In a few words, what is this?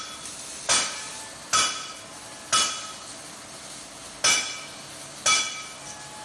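metal hammering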